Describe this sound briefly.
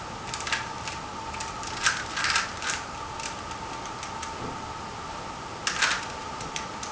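3x3 Rubik's cube being turned by hand.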